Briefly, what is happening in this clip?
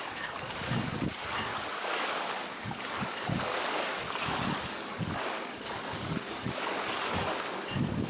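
Waterfront ambience: steady wind and small waves lapping around a dock.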